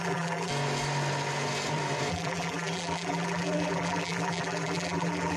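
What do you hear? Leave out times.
Metal-cutting circular cold saw running and cutting through a steel bar clamped in its vise.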